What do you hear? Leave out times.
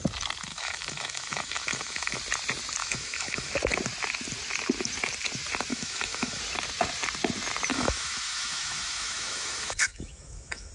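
Beer poured from a glass bottle into a metal kadai, splashing and fizzing with many small crackles as the foam builds.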